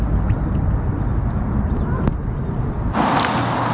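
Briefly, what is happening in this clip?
Wind buffeting the microphone outdoors as a steady low rumble.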